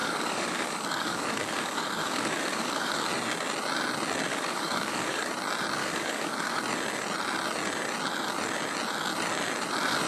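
Handheld gas torch burning with a steady hiss as its flame plays on a steel compressor rotor. The hiss swells and fades about once a second.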